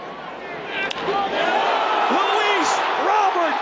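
A single sharp crack of a baseball bat hitting the ball about a second in, on a home-run swing, over ballpark crowd noise that swells afterward, with an announcer calling the hit.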